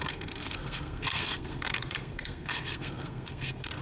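Scissors snipping through folded paper: a quick, irregular series of short snips.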